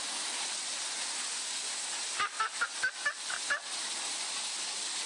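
Steady rushing hiss of falling water. Partway through, an animal in the exhibit gives a quick run of about seven short pitched calls.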